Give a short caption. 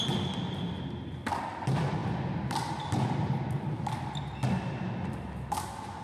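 One-wall handball rally: the small rubber ball smacks sharply off the wall.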